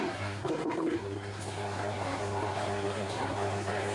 Washing machine 5 pause to drain
Various sections of washing machine cycle.